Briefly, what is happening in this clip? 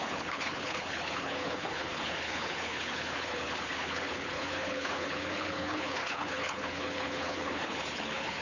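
JCB tracked excavator's diesel engine running steadily under digging load, with a wavering hydraulic whine, while the bucket scrapes through loose rock with scattered clanks and clatters.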